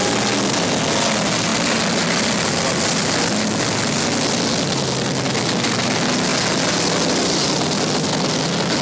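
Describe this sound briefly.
Several race car engines running together as the field circles the track. Their overlapping engine notes shift in pitch, over a loud, steady wash of engine noise.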